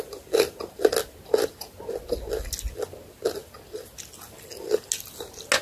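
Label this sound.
chewing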